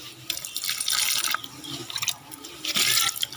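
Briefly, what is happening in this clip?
Water poured from a plastic mug, splashing and trickling onto dry soil around a sapling.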